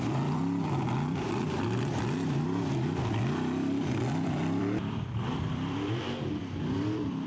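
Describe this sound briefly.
Big-block Chevy V8 of a rock bouncer buggy revved hard and repeatedly under full throttle, its pitch surging up and falling back in quick bursts as it claws up the hill.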